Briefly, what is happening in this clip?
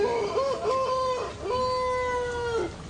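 Infant macaque crying: several short, wavering calls.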